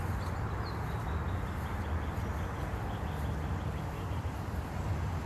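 Steady outdoor background rumble with a few faint bird chirps.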